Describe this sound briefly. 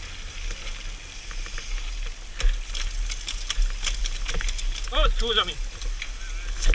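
Mountain bike rattling down a rough dirt trail, with scattered sharp clicks and knocks over a steady low rumble of wind on the helmet camera's microphone.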